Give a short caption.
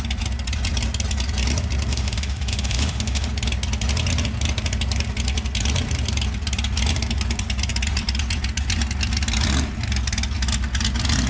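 V8 engine of a Chevy S10 drag truck running loud and revved while held on the transmission brake, the brake holding the truck in place.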